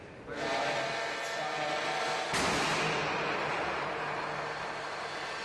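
Crash-test catapult sled line running a test: a loud machine noise with a steady hum in it starts about half a second in, a sharp bang comes about two and a half seconds in, and the noise then eases slowly.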